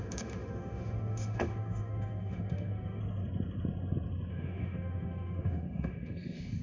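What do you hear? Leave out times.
Car engine and road noise inside the cabin while driving, a steady low hum.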